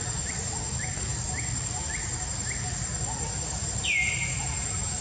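Forest ambience: a steady high-pitched insect drone, with a bird's short rising chirp repeated about twice a second. About four seconds in, a loud high call slides down in pitch and holds for about a second.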